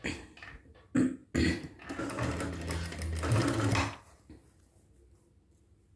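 Domestic sewing machine stitching a line of topstitching through fabric and canvas facing in a single run of about two seconds, with a steady motor hum, after two short sharp sounds.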